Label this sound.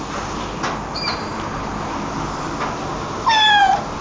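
cat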